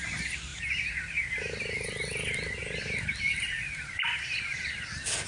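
A cheetah purring: a faint, low, continuous rumble, with birds chirping lightly over it. One short, sharp, high chirp stands out about four seconds in.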